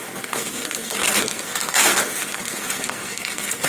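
Rustling and crinkling of MAST anti-shock trousers as they are wrapped and fastened around a patient's legs, with a few short scratchy bursts.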